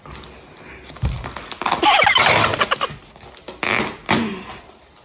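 A parcel wrapped in duct-taped plastic being torn open by hand: a soft thump, then a loud, squeaky stretching rip about two seconds in, and two shorter rips near the four-second mark.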